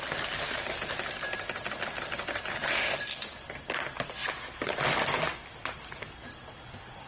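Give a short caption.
Potting mix poured from a plastic bag into a ceramic pot: a steady crackling trickle of soil.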